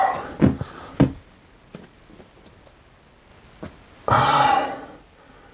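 A man's two heavy breathy exhales while holding a deep hip stretch, the first right at the start and the second about four seconds in, with two sharp dull thumps about half a second in.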